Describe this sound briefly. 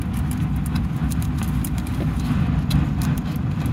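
Dwarf hamster nibbling a cabbage leaf: faint crisp crunching clicks over a steady low rumble.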